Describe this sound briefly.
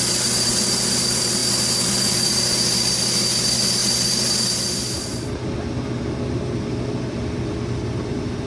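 Case IH 2366 combine harvester running steadily at work, a constant engine drone under a loud high hiss and thin whine.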